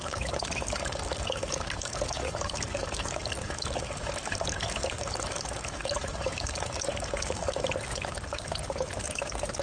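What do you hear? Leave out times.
Small forest stream trickling shallowly over wet fallen leaves and mud, a steady trickle dotted with many tiny drips and splashes.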